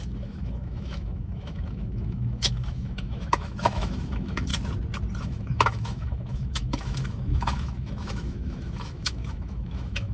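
Close-up eating sounds: chewing and crunching a lettuce tuna salad, with sharp little clicks of a fork against a plastic container, over a steady low hum.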